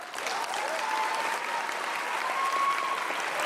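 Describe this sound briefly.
Audience applauding and cheering after a school jazz band's piece.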